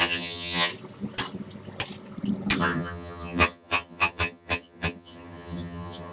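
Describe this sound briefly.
Metal spatula scraping and clanking against a stainless steel wok during stir-frying, in irregular sharp strokes.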